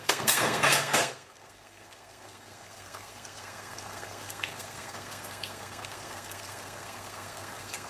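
Grated tomato sauce bubbling and popping in a frying pan on a gas burner as it boils down. It opens with about a second and a half of loud knocking and scraping.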